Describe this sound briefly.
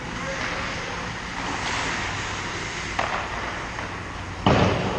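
Ice hockey play in an indoor rink.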